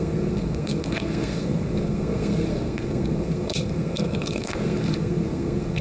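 Backing paper being peeled off small foam adhesive squares: a few light paper clicks about a second in, then a sharp snap a little before four seconds and two more crinkling clicks within the next second, over a low steady room hum.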